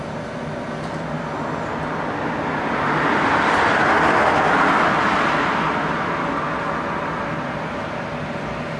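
A road vehicle passes by, growing louder to a peak about halfway through and then fading away, over a steady low hum.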